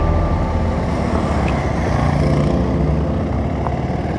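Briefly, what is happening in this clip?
Motorcycle engine running steadily while the bike is ridden along a road, with rushing noise from the ride.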